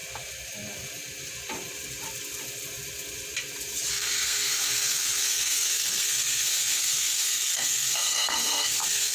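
Cubed raw pork tipped into hot oil with sautéing garlic and onion in a wok: a light sizzle jumps to a loud, steady sizzle about three and a half seconds in as the meat hits the pan. A wooden spatula stirs and scrapes through it.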